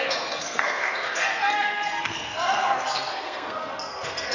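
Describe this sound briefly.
Basketball game in an echoing gym: the ball bouncing on the wooden court, sneakers squeaking, and indistinct voices of players and spectators calling out throughout.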